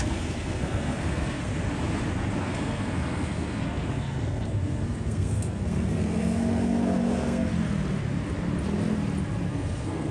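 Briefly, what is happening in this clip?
Busy city street ambience: steady road traffic noise with passers-by talking.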